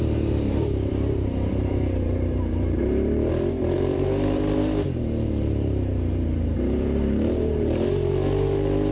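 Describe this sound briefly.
ATV engine, a 2014 Can-Am Outlander 800's V-twin, racing hard and loud, its revs climbing and dropping again and again as the throttle is opened and closed.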